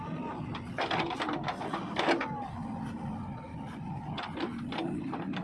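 JCB 3DX backhoe loader's diesel engine running steadily while the backhoe arm and bucket work the soil, with sharp metallic knocks and clanks over it: a cluster about a second in, the loudest about two and a half seconds in, and more from about four and a half seconds in.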